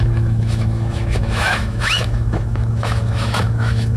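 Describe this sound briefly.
Irregular sharp clicks and crunches, a few louder snaps among them, over a low steady hum.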